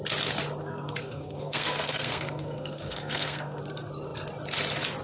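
Chicken seekh kababs sizzling faintly in a little hot oil in a nonstick frying pan, with scattered small crackles, over a low steady hum.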